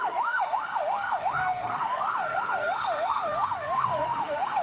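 Fire engine sirens: one in a fast yelp, rising and falling about three times a second, with a second siren slowly rising and then falling beneath it.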